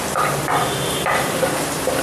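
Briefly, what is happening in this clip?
Plastic spatula scraping and knocking chopped carrot and capsicum off a wooden chopping board into a hot kadai.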